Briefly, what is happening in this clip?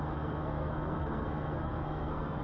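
Steady road noise inside a car cabin at highway speed of about 90 km/h: tyre roar and engine hum, even throughout.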